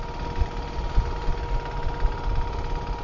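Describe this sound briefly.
KTM RC 390 single-cylinder motorcycle engine running at low speed over rough grassy ground, a low rumble with a steady whine.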